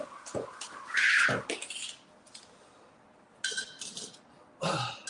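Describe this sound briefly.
Jump rope singles.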